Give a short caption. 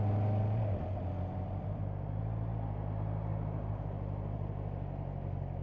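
Motorcycle engine running as the bike rides through a roundabout.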